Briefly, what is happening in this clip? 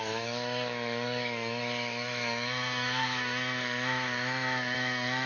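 Two-stroke chainsaw ripping lengthwise along a log, its engine pitch rising and falling over and over under load.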